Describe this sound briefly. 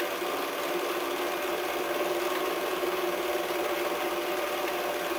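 Film projector running: a steady mechanical whirr and clatter with a constant hum.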